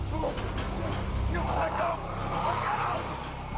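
Horror TV scene audio: a man crying out in panic and zombies growling, over a loud, dense low rumble.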